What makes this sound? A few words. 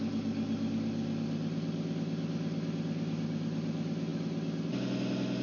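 car engine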